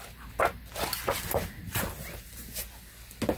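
Paper pages of a book being handled and the book moved aside: a string of short rustles and light knocks.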